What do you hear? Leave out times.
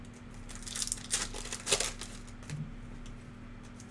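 Basketball trading-card packs being torn open one after another.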